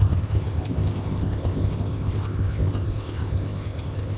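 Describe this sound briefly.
Steady low rumble and hiss of wind buffeting the microphone while moving along the path, with no distinct events.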